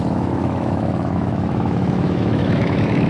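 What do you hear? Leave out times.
A column of motorcycles, mostly large touring bikes, riding past at highway speed: a continuous engine drone with the pitch sweeping down several times as bikes go by.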